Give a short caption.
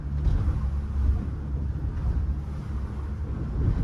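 Boat underway in choppy water: a steady engine drone with water washing and splashing against the hull, and wind buffeting the microphone.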